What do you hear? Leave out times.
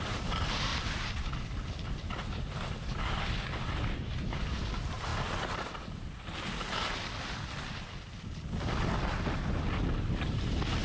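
Wind buffeting the microphone during a downhill ski run.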